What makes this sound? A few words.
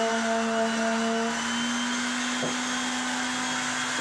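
electric sander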